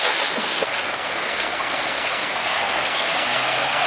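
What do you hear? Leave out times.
Fast-flowing floodwater rushing and churning steadily, a loud unbroken wash of moving water.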